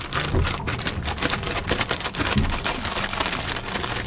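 Zip-top plastic bag being shaken with conch and batter inside: quick, continuous crinkling and rustling of the plastic as the pieces are tossed to coat them.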